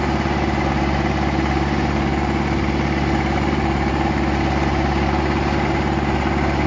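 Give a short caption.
Zetor 7340 Turbo tractor's four-cylinder turbo diesel engine running steadily at constant speed, as when pulling a plough, with no change in pitch or level.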